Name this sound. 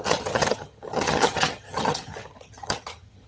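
wrapping paper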